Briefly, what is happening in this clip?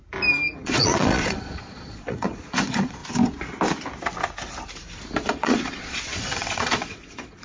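Manual tray sealer being worked: clunks and knocks from the handle and press lid being brought down and raised, mixed with the rustle and clatter of plastic trays and sealing film.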